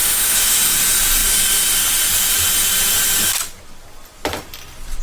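Cordless drill running as it bores through the plastic wall of a portable livewell to enlarge a hole, a steady whirring that stops abruptly about three and a half seconds in. A couple of short clicks follow.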